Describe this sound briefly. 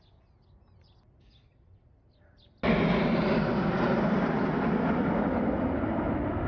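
Loud, steady jet engine noise from a formation of six U.S. Air Force Thunderbirds F-16 fighter jets flying overhead.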